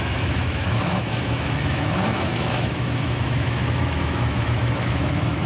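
Chevrolet pickup pulling truck's engine running steadily at low revs, a deep even drone with no hard rev.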